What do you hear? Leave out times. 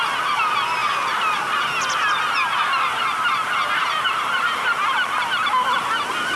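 A large flock of gulls calling together: a dense, steady din of many overlapping squawks.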